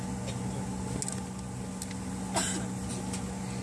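Steady hum of a jet airliner's engines and cabin as it taxis, heard from inside the cabin. There is a short burst of noise about two and a half seconds in.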